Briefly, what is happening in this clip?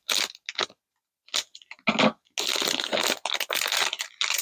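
Plastic candy wrapper crinkling as it is opened by hand, in a string of irregular rustles with short gaps between.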